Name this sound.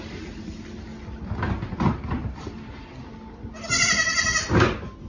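goat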